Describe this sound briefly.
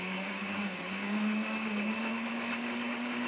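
Electric mixer grinder running with its steel jar grinding soaked moong dal and green chillies into a coarse batter.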